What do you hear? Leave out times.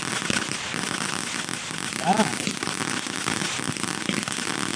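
Fireworks crackling: a dense, continuous run of small sharp pops and crackles overlapping one another.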